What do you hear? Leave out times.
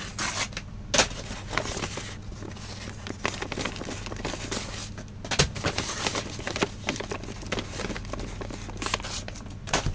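Paper crinkling and tearing as handmade paper blind bags are unwrapped by hand.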